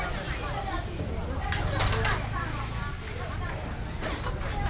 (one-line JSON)
{"title": "Market St., Yangmei Dist., Taoyuan City - Through the market", "date": "2017-01-18 12:28:00", "description": "walking in the Street, Through the market, Traffic sound", "latitude": "24.91", "longitude": "121.14", "altitude": "175", "timezone": "Asia/Taipei"}